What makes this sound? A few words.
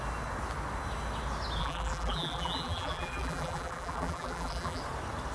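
songbirds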